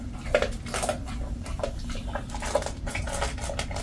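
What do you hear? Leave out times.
A Jindo dog eating dry kibble from a stainless steel bowl: steady crunching and chewing, with many small clicks.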